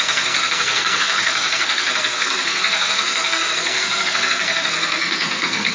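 Electric wall sander with a round abrasive pad running steadily while pressed against a plastered wall, its motor noise mixed with the sound of the pad scouring the plaster.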